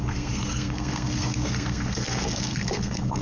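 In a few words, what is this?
fish splashing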